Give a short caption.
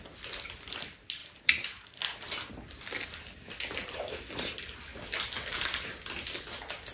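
Chewing and mouth sounds of people eating tortilla wraps, with soft crinkling of the paper wrappers: many small irregular smacks and clicks.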